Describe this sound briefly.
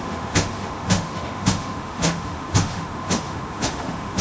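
CPR training manikin's chest clicking with each chest compression, a steady rhythm of about 110 compressions a minute, over a steady hiss.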